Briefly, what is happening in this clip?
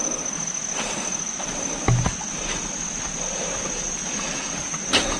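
Steady, high-pitched drone of rainforest insects.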